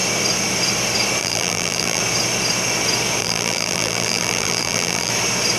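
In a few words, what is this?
cricket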